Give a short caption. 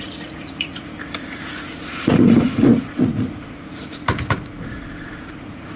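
Sparse keyboard clicks from typing.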